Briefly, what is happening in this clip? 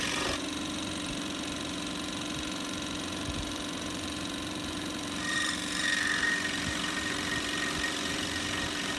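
Scroll saw running, its reciprocating blade cutting through a small block of wood with a steady, rapid buzz.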